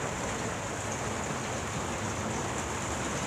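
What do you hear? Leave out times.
Steady rain falling on a wet street and lawn: an even, bright hiss dotted with fine patters of drops.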